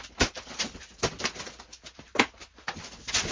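Plastic packing straps being worked loose and pulled off a large cardboard box: a string of sharp clicks and snaps, then a longer scraping rustle about three seconds in as a strap slides out from under the box.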